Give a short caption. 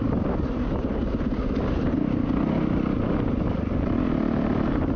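Yamaha YZ450FX four-stroke single-cylinder dirt bike engine running under load while trail riding, its revs rising and easing with the throttle, with clatter and scraping from the bike over the rough ground. It is heard from the rider's helmet camera.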